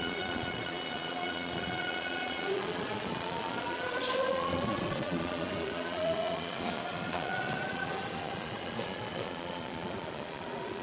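E257 series 5000 electric train's traction inverter and motors humming steadily, then starting to pull away: several tones climb steadily in pitch as it gathers speed. A short burst of air hiss comes about four seconds in.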